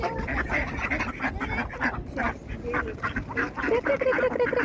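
A flock of mallard ducks quacking, many short raspy calls overlapping without a break, as the birds crowd in to be fed.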